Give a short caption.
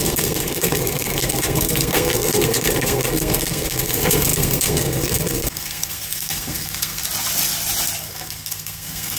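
Dry brushwood and thorny twigs crackling and snapping as they burn inside a large clay tandoor, many sharp pops over a low steady hum.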